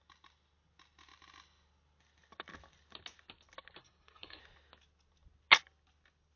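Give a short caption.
Airsoft gunfire: faint scattered clicks.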